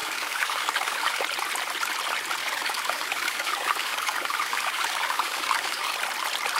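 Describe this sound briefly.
Shallow creek running over rocks: a faint, steady rush and trickle of water.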